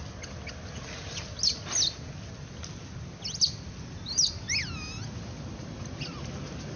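Infant long-tailed macaque giving a series of short, high-pitched squeals, the loudest about one and a half, three and a half and four and a half seconds in, one of them a cry that falls in pitch. A steady low rumble runs underneath.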